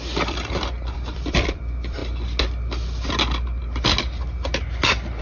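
Plastic DVD cases being handled and one snapped open: scattered light clicks and taps, with two sharper snaps about three and a half and four and a half seconds in.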